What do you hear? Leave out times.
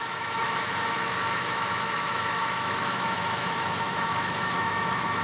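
Diesel-electric locomotives of a BNSF coal train running at speed, heard from a vehicle pacing alongside: a steady drone with several constant high whines.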